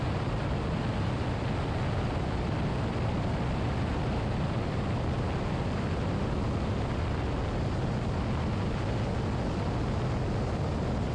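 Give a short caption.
Velocity canard aircraft in flight with power on, heard from a camera mounted outside the airframe: a steady, dense rush of airflow and engine noise, heaviest in a low rumble and unchanging throughout.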